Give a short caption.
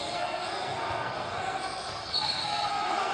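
Basketball bouncing on a gym's hardwood floor during play, with occasional short sneaker squeaks.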